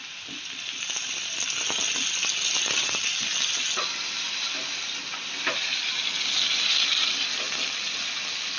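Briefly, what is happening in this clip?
Whole masala-marinated tilapia (jalebi fish) shallow-frying in hot oil in a flat pan.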